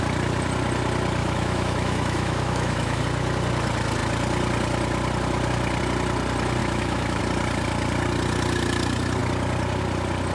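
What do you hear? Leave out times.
Massey Ferguson 148 tractor's three-cylinder diesel engine running steadily.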